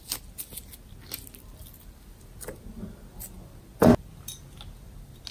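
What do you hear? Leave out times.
Slime being squeezed, poked and pressed by hand, with plastic containers handled: scattered wet clicks, crackles and squelches.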